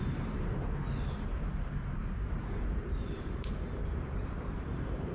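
Outdoor ambience: a steady low rumble with faint, scattered bird chirps and two sharp clicks in the second half.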